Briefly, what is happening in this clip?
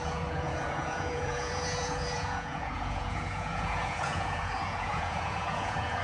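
Wood trimmer (compact router) mounted under a router table, running unloaded with a steady high whine, over a rustle of plywood being slid on the table.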